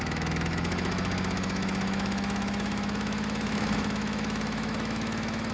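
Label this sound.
lawn mower engine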